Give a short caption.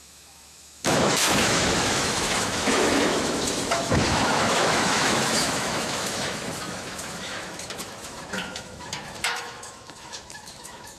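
Explosive cutting charges firing on a dragline crane's steel boom cables.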